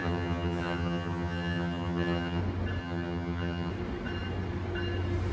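A Caltrain bi-level commuter train pulls out, its coaches rolling past with steady wheel and rail noise over a low engine drone. Faint short high rings repeat throughout.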